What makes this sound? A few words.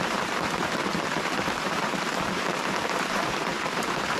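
rain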